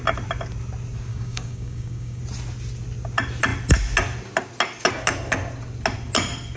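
Rubber mallet tapping a Mile Marker locking hub body into a Spyntec hub conversion to seat it: about ten sharp knocks over some three seconds, starting near the middle.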